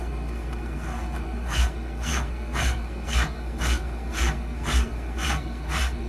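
Clearpath SDHP servo motor spinning a ballscrew at high speed (3600 rpm and up), driving a linear-rail carriage in rapid back-and-forth moves. There are nine short whirring strokes, about two a second, and then it stops.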